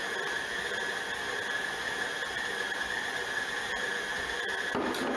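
KitchenAid tilt-head stand mixer running steadily with a high motor whine as it mixes bread dough, with a single short knock about four and a half seconds in.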